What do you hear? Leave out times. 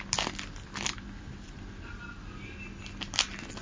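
Plastic pocket pages of a trading-card binder crinkling and rustling as they are handled and turned.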